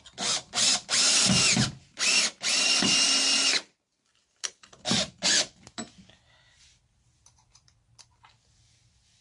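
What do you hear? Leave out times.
Power drill driving screws through a steel barn door floor guide.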